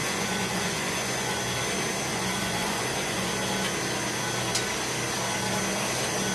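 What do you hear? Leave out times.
Cosen C4 band saw running, its blade cutting through a solid stainless steel (SAE 304) round bar: a steady machine noise with a whine.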